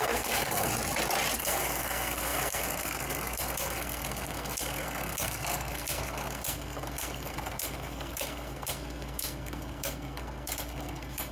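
Two Beyblade Burst spinning tops, Wonder Valtryek and Geist Fafnir, whirring and scraping over a plastic stadium floor just after launch. They then knock together in sharp clicks, about two a second, as they slow.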